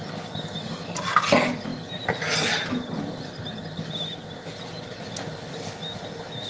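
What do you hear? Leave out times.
A cloth rubbing and wiping on a wooden kitchen worktop and kitchenware.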